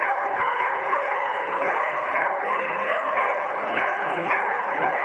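Dog barking again and again over a continuous din in a reverberant hall.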